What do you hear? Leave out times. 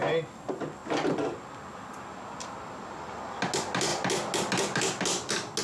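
Hand tool on a car battery cable terminal as it is connected: a few separate metallic knocks.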